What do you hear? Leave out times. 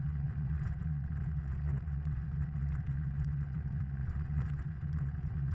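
Steady low rumble of wind buffeting the microphone of a camera moving along the road.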